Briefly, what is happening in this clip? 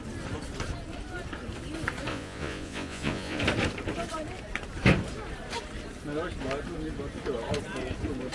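Indistinct chatter of passers-by over outdoor ambience, with footsteps and two sharp knocks.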